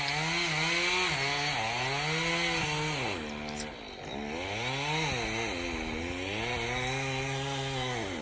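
Two-stroke chainsaw cutting a burnt ponderosa pine trunk, its engine pitch rising and sagging as it bogs under load. About three seconds in it drops briefly toward idle, then revs up again.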